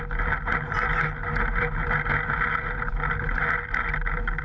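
Handling and movement noise from a camera mounted on a paintball marker as the player moves: a steady muffled rush with scattered short knocks.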